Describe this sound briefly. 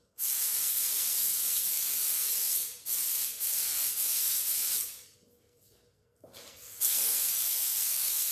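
Gravity-feed paint spray gun on compressed air, hissing as it lays gray primer on a truck body.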